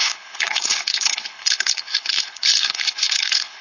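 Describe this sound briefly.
Hand work on electrical wire: irregular small snips, clicks and scrapes as the 12-gauge wires between two outlets are cut and stripped with wire strippers and clamped into WAGO lever-nut connectors.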